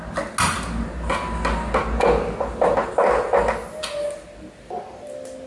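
Hand screwdriver driving a screw through a plastic soap-dispenser backplate into a wall plug: a run of small, irregular clicks and scrapes for about four seconds, then it goes quiet.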